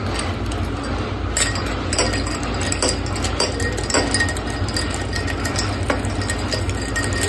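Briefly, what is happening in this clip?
A metal spoon stirring ice cubes in iced drinks in drinking glasses.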